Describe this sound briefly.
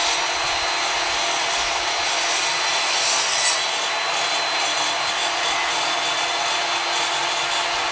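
Craftsman table saw ripping a 2x4 lengthwise, the blade running steadily through the wood as the board is fed along the fence.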